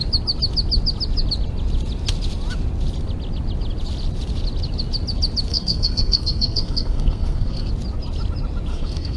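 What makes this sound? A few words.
songbird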